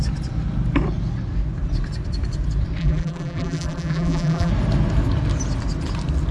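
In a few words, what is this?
traffic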